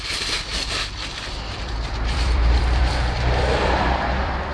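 A passing motor vehicle's engine rumble, swelling to its loudest about halfway through and easing off again. Aluminium foil rustles briefly at the start.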